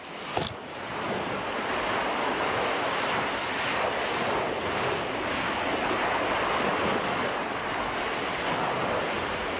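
Surf breaking and washing onto a beach in wind: a steady rush of waves that swells up over the first second.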